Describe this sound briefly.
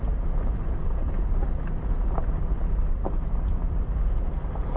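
Four-wheel-drive vehicle driving over a loose gravel and rock road, heard from inside: a steady low rumble of engine and tyres, with frequent small knocks and rattles as the wheels go over stones.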